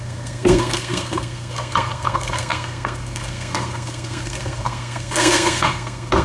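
Plastic hamster cage tub knocking and clattering as dirty bedding and droppings are tipped and shaken out of it into a garbage bag, a few separate knocks with a short rush of pouring, sliding bedding near the end.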